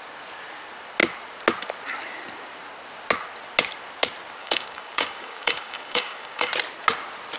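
Wooden baton striking the spine of a Bark River Sahara A2-steel knife to drive it down through a sapling and split it: about a dozen sharp wooden knocks. Two come about half a second in, then after a short pause they run steadily at roughly two a second.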